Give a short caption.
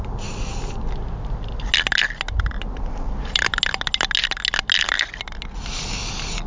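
Rust-Oleum aerosol spray-paint can hissing in two short bursts.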